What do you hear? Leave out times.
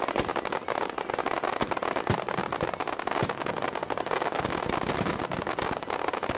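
Aerial fireworks shells bursting in quick succession: a dense, continuous crackle packed with many sharp pops and bangs.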